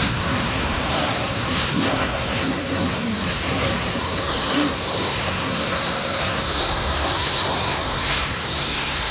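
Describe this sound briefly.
Steady hissing and rushing shop noise around a truck being worked on for an exhaust job.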